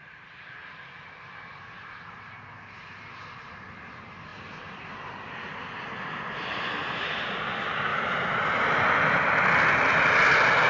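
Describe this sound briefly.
Embraer E-jet regional airliner's twin turbofan engines on the landing roll, swelling into reverse thrust.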